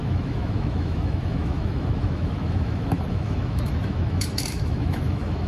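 Steady low room hum, with a few sharp metallic clinks about four seconds in as a metal can of screen-printing ink is set down on a glass-topped work table.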